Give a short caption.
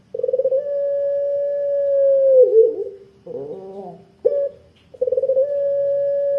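Puter pelung collared dove calling.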